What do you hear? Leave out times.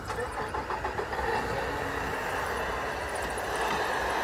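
Electric motor and gears of a radio-controlled scale crawler truck whining steadily as it crawls over sticks and logs.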